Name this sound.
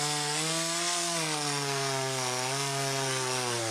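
chainsaw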